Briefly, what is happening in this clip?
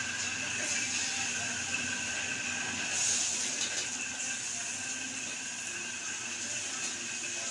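Stir-frying in a wok over a high-flame restaurant gas burner: the burner runs steadily under the sizzle of food in the hot wok, with a few steady tones running through it.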